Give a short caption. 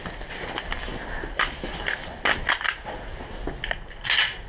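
Airsoft pistol shots: a string of sharp snaps.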